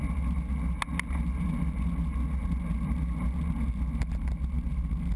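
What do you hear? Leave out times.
Wind rushing over a GoPro's microphone on a moving road bike: a steady, loud low rumble.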